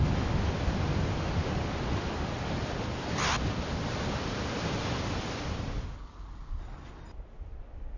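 Heavy storm surf breaking against a harbour breakwater, with wind blowing on the microphone: a dense, steady rushing noise, and a brief whoosh about three and a half seconds in. About six seconds in it gives way to quieter, gusty wind rumble.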